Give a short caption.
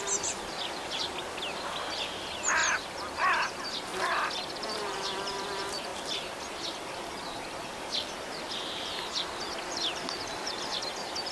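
Honeybees and bumblebees buzzing as they forage in a flowering phacelia field.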